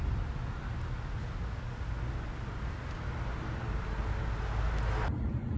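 Low, rolling rumble of distant thunder heard from inside a tent, with a steady hiss over it. It cuts off abruptly about four and a half seconds in, leaving a quieter low rumble.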